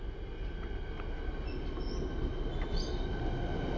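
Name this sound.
train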